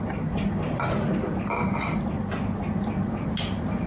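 Metal spoon clinking against a bowl a few times as rice is scooped up: four short, light clinks.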